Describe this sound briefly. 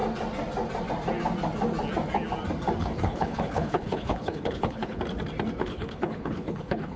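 Stork-Ricardo multi-cylinder diesel engine running with an even, rapid knocking firing beat.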